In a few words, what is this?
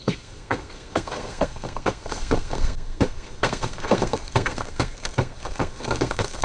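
digging tool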